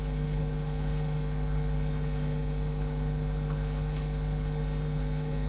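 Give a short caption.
Steady electrical mains hum: one low tone with several higher overtones stacked above it, holding at an even level throughout.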